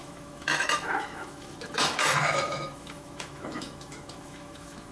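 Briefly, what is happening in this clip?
Metal serving spoon scraping and clinking against an enamelled cast-iron Staub pot and a ceramic rice bowl while scooping rice.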